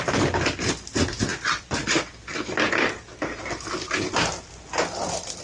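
Rustling and crinkling of packaging, with irregular light knocks and clicks, as items are handled and lifted out of a DVD box set.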